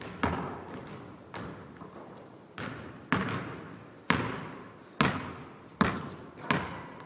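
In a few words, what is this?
basketball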